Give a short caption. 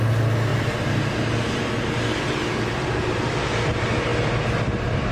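GO Transit push-pull train with a diesel locomotive passing.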